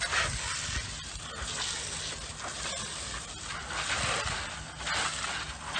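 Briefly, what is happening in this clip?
Pressure-washer lance spraying water onto a car's bodywork.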